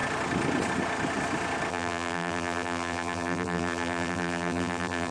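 Steady hum of an idling engine with a faint high whine, broken by a few brief louder rustles about a second in and around three and a half seconds.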